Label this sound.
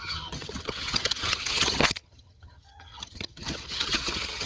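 chicken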